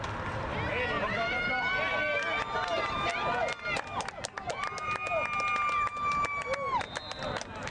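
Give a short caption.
Sideline spectators screaming and cheering.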